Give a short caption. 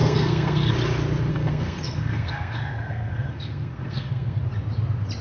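Outdoor rural ambience.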